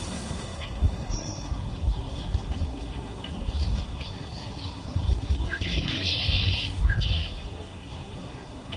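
Birds chirping and calling over a steady low background noise, with a busier run of calls about six to seven seconds in.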